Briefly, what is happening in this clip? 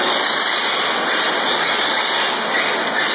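Radio-controlled 4x4 short-course trucks racing around a track: a steady, noisy whir of their motors and tyres.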